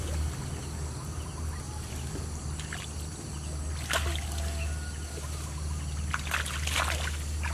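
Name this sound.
water splashing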